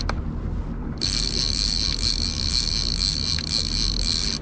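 Twin Mercury outboard motors running steadily at trolling speed: a constant low rumble with a steady high whine over it.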